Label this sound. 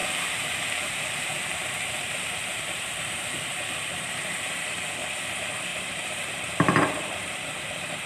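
frying food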